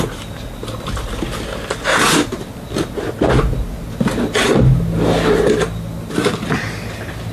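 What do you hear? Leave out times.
Cardboard shipping case being handled and lifted off a row of boxed trading-card packs: cardboard scraping and sliding, with a few short knocks as boxes meet the table.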